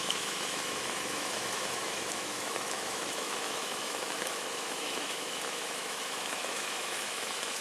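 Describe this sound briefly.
Steady rain falling on a paved road.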